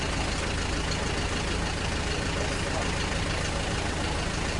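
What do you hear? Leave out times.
Box truck's engine idling steadily, heard from inside the cab as an even low hum.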